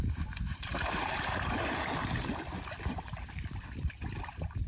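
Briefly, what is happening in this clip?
A person going into a shallow pool and wading waist-deep, with water splashing and sloshing around him.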